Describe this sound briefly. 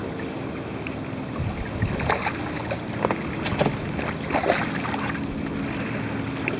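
Water lapping and small splashes around a float tube, with irregular clicks and knocks from the angler's rod and reel. A faint steady hum runs underneath.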